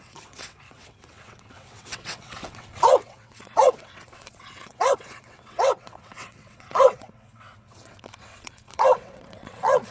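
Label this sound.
dog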